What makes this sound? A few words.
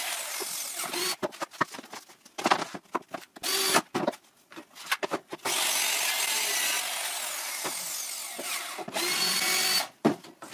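circular saw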